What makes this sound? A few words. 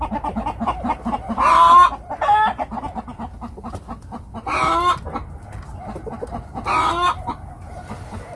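chicken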